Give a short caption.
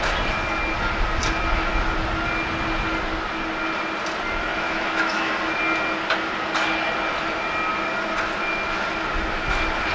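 Boeing 737-800 jet engines running steadily at low power as the airliner moves along the runway: a whine of several held tones over a low rumble.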